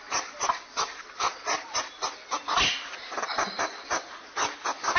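Hedgehog snuffling and huffing: a fast, irregular series of short sharp puffs and clicks over hissy breath, about three or four a second.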